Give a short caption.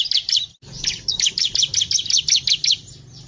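Bar-winged prinia (ciblek) singing vigorously.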